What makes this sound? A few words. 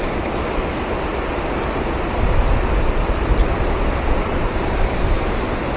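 river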